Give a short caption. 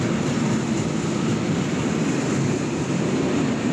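Loaded freight wagons rolling past at close range: a steady rumble of steel wheels on the rails.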